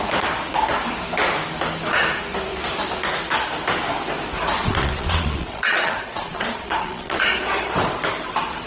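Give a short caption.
Table tennis balls fired by a ball-feeding robot, bouncing on the table and onto the floor in a rapid, uneven run of sharp clicks.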